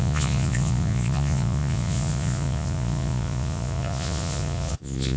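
A steady low hum like a small motor running at a distance, with a brief dropout near the end.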